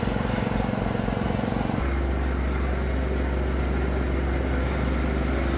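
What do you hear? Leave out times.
A motor-driven sugarcane juice press runs steadily as stalks are crushed between its steel rollers, making a continuous mechanical drone.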